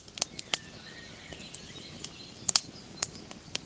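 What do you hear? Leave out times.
Wood fire of split kindling crackling.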